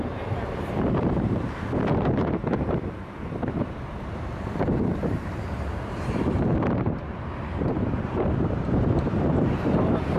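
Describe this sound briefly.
Wind buffeting the microphone and road noise from a car driving along, rising and falling in irregular gusts.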